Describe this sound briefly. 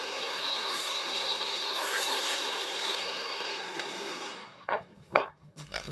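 Bosch table saw ripping a strip of plywood along the fence, a dense cutting noise with a steady high whine.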